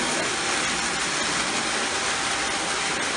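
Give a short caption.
Several vintage model trains running at once on the metal track of a historic tabletop layout: a steady whirring rattle of small motors and wheels.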